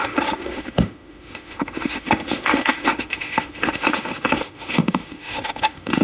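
A cat's meow falls in pitch and trails off at the start. Then comes a sharp knock about half a second in, followed by a run of irregular light taps and clicks of small hard objects being handled.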